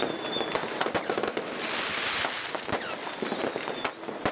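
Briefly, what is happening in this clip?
Many fireworks going off across a town: a dense, unbroken stream of bangs and crackles from rockets and firecrackers.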